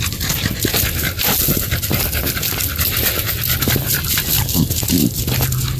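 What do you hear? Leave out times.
A dog panting, with footsteps crunching through dry leaf litter.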